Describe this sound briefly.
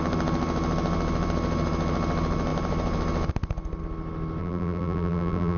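Robinson R66 helicopter lifting off and climbing: the rapid beat of the two-bladed main rotor over the steady whine of its turboshaft engine, heard close by from the tail boom.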